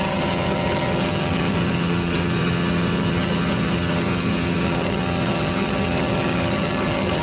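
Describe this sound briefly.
Engine of a Sig Kadet Senior model airplane running steadily at an even throttle in flight, heard up close from the onboard camera, its pitch holding constant throughout.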